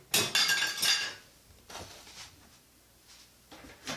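Dish clatter: a stoneware bowl of dry kibble and a glass chopping board being shifted on a kitchen worktop, with a ringing rattle for about a second, then a couple of single sharp knocks.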